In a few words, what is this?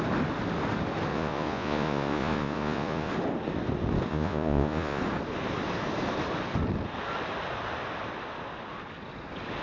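wind noise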